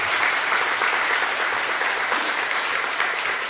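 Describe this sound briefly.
Audience applauding.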